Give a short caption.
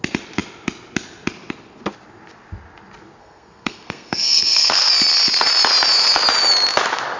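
Consumer fireworks cake firing at night. A rapid string of sharp pops comes first.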